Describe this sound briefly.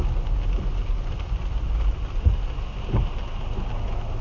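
Rain pattering on a car's roof and windshield, heard from inside the cabin, with scattered sharp drop ticks over a steady low rumble from the car creeping along in traffic.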